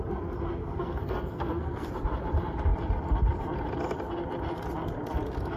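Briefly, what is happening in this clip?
Electric motor and gear whine of a 1/10-scale RC rock crawler climbing a steep rock face, the pitch wavering as the throttle changes.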